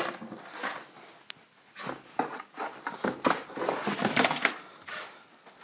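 Unpacking handling noise: cardboard carton and packing rustling and scraping as bookshelf speakers are pulled out and set down on a table, with a few light knocks.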